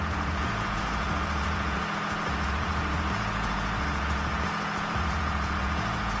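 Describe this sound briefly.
Heavy truck engine running steadily as the truck drives, with a repeating low pulse.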